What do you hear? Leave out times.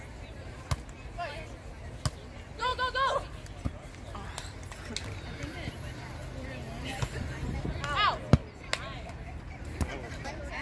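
Beach volleyball play.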